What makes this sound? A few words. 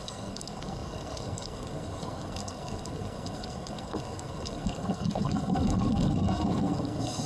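scuba regulator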